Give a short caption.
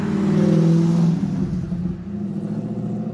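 C5 Corvette Z06's LS6 V8 accelerating away down the street.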